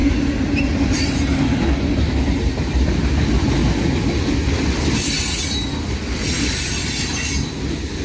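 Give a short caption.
Freight train cars rolling past: boxcars and tank cars rumbling and clattering on the rails, with a high hiss from the wheels that swells and fades several times.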